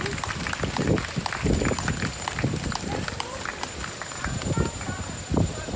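Irregular knocks, clicks and thuds over the murmur of indistinct voices.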